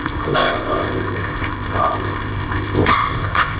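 Fish simmering and sizzling in a tomato sauce in a stainless steel pan while being stirred and shifted with a utensil. Two sharp knocks of the utensil against the pan about two and a half seconds in, half a second apart.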